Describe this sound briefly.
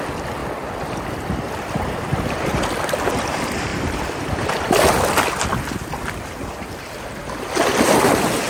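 Sea waves washing onto the beach, with wind buffeting the microphone.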